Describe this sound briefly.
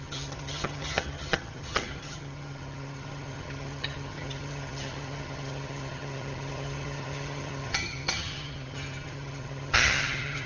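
A steady low mechanical hum with scattered sharp clicks and knocks.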